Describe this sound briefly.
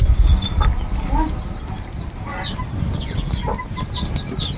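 Small birds chirping in the background.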